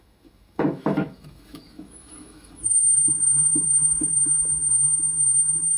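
Two hammer blows about half a second in on a Harley-Davidson flywheel assembly held in a truing stand, struck to bring its runout true. From about two and a half seconds in, as the flywheels are turned by hand, a steady high-pitched squeal sounds over a soft rhythmic ticking.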